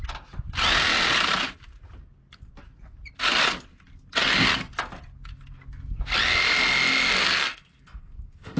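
Power impact wrench run in four bursts to loosen fasteners, two longer runs of about a second and two short ones, each with a steady whine over the hammering rattle.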